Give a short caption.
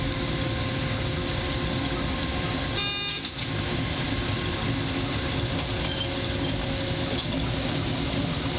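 Steady running noise in the driver's cab of a classic NMBS electric multiple unit at speed: a low rumble of motors and wheels on the track.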